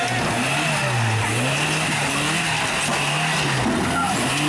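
Rock-crawling Toyota truck's engine revving up and down again and again, about once a second, as the truck crawls over rocks under load.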